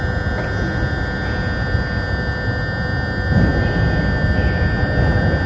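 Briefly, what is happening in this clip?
Electric commuter train at a station platform.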